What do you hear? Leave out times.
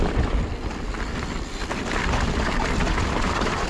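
Mountain bike ridden along a stony dirt trail: tyres crunching over stones and the bike rattling, with wind rumbling on the handlebar-mounted action camera's microphone.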